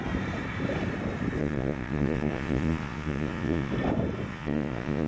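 Claas Lexion 770 Terra Trac combine harvester running steadily under load while harvesting grain corn with an 8-row corn picker header.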